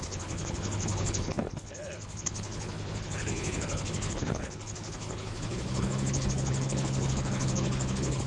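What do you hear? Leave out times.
Magni M16 gyroplane's pusher engine and propeller running at low power over wind rushing past the open cockpit, through a steep approach and a landing roll on grass.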